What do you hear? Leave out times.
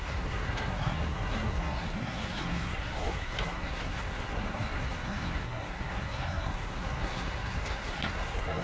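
Wind rushing over an action camera's microphone while riding a bicycle in traffic: a steady low rumble throughout.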